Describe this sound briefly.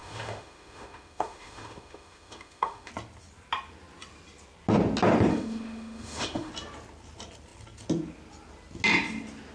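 Chopped red onion going into a granite-coated cooking pot and a wooden spoon knocking and scraping against the pot as the onion is spread. It comes as a string of separate knocks and rustles.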